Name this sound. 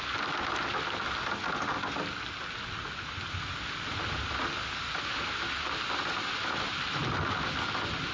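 thunderstorm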